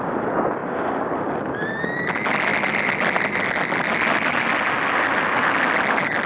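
Wind rushing over the camera microphone of a paraglider in flight, a loud steady rumbling hiss. About two seconds in, a thin high tone slides up a little and then holds steady.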